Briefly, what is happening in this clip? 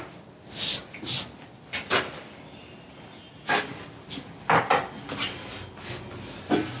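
Kitchen handling sounds: scattered knocks and clinks of bowls, a knife and utensils being picked up and set down on a counter.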